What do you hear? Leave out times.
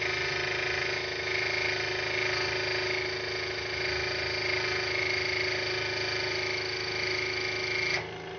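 Hegner scroll saw cutting thin mild steel (about 20 gauge) with a fine-toothed, hardened metal-cutting blade: a steady, harsh, high-pitched rasp from the blade working through the steel.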